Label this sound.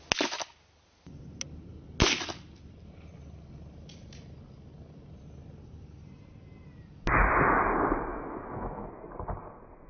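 rifle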